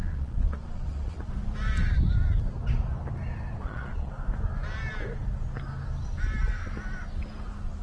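A crow cawing: three harsh calls spaced a couple of seconds apart, over a steady low rumble.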